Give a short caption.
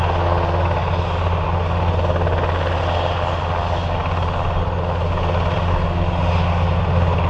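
NH90 NFH naval helicopter running on the ground with its twin turboshaft engines and rotors turning as it taxis.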